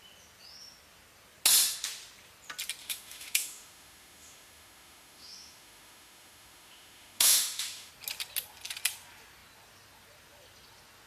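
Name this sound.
air rifle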